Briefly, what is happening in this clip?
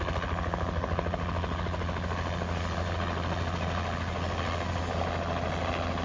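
Low-flying helicopter approaching, its rotor beat fast and steady, growing louder as it comes closer.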